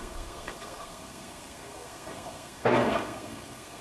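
A single loud bang from a corrugated sheet-metal gate being struck, about three seconds in, with a short rattling decay.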